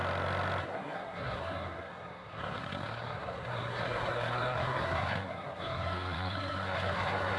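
Fiat 480 tractor's diesel engine labouring under heavy load while towing a truck stuck in a ditch, revving up and easing back several times.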